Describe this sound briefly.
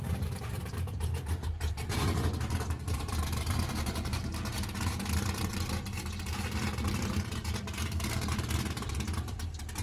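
Swapped-in 5.7 L LS1 aluminium-block V8 with a stage 4 BTR camshaft, running as the Mazda RX8 pulls out of a garage and rolls across a lot at low speed. A deep exhaust note that dips briefly a few times.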